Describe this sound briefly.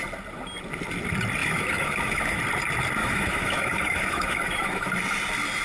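Scuba diver's regulator breathing underwater.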